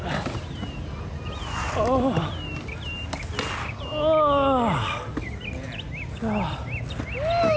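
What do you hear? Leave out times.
Skateboard wheels rolling across a concrete bowl.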